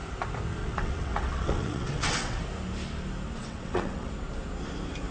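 Metal engine parts and tools being handled on a dismantled scooter engine: a few light clicks and knocks, with a short scrape about two seconds in, over a steady low workshop hum.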